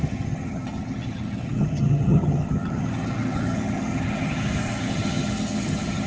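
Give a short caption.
Massey Ferguson 6480 tractor's six-cylinder diesel running steadily under plough load, a distant even drone.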